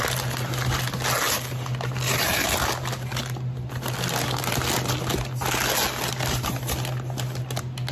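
Brown kraft paper packaging crinkling and rustling as it is handled and pulled out of a cardboard shipping box, in several bursts, over a steady low hum.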